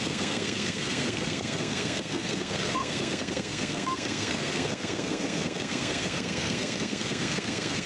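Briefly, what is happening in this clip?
Microlight aircraft's engine and propeller running steadily in flight, a dense, even drone heard from inside the cockpit.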